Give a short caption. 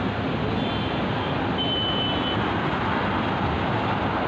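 Dense, slow city road traffic of cars, buses, auto-rickshaws and motorcycles: a steady wash of engine and road noise.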